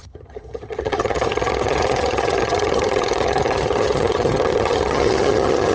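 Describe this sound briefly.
Plastic Lasko table fan being broken up: a string of sharp cracks and knocks.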